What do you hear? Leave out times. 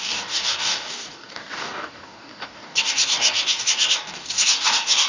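Sandpaper rubbed by hand over a steel gate's square tubing in fast back-and-forth strokes, scuffing off rust spots ahead of painting. The scraping comes in several bursts with short pauses between them.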